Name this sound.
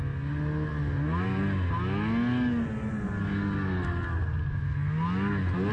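snowmobile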